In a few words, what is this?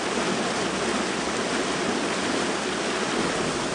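rushing noise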